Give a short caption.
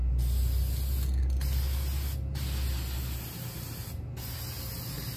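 High-heat paint being sprayed onto bare steel.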